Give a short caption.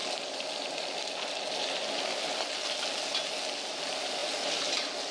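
Stir-frying in an iron wok: a metal spatula scraping and clicking against the wok while the food sizzles over a steady gas burner.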